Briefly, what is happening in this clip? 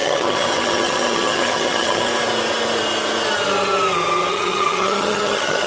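Electric meat grinder motor running with a steady whine while it grinds a piece of bread to push the last mince out of the auger.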